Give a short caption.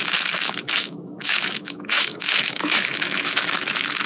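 Clear plastic wrapper of a squishy toy crinkling as it is handled in the hand, in a run of irregular crackles.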